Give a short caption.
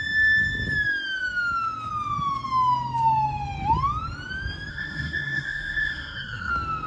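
Ambulance siren wailing in slow cycles, each rising quickly, holding.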